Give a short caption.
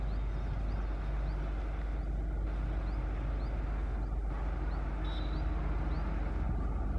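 WAP-4 electric locomotive and its coaches approaching slowly, a steady rumble of wheels on the rails and the hum of the locomotive's motors, as the train comes in to halt.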